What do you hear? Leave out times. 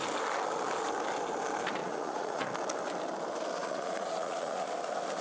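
Skateboard wheels rolling on rough asphalt: a steady gritty rolling rumble, with a few faint clicks from the board.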